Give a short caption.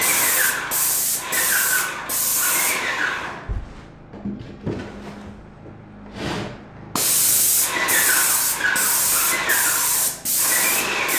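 Paint spray gun spraying wall paint onto drywall, a loud hiss coming in short bursts as the trigger is pulled and released.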